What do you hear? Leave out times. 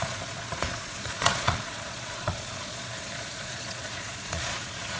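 Tomato-chilli sauce sizzling in a nonstick pan, stirred and scraped with a spatula, with scattered sharp knocks of the utensil against the pan.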